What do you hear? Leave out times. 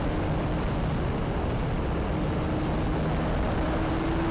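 Electric motor and propeller of a Multiplex EasyGlider RC model running at a steady pitch under heavy airflow rush on the onboard camera's microphone.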